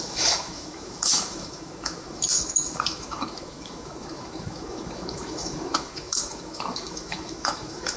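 Keeshond puppy licking and gnawing an ice cube: faint, scattered clicks and smacks of tongue and teeth on the ice.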